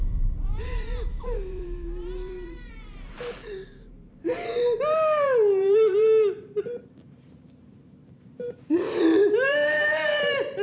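A woman crying in distress, with drawn-out, wavering wails. The loudest wails come about halfway through and again near the end, with a few short sobbing cries between them.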